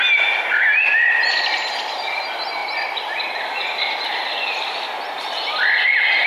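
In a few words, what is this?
songbird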